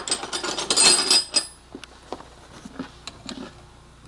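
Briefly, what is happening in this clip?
Hand tools and metal transmission parts clinking and clattering as a four-speed gearbox is taken apart.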